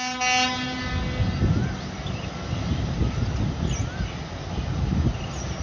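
Diesel locomotive horn sounding one short blast at the very start, its note dying away within about a second, followed by the low, uneven rumble of the approaching train.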